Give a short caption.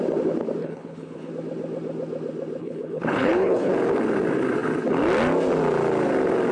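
2012 Shelby GT500's supercharged 5.4-litre V8 heard through Borla ATAK axle-back mufflers.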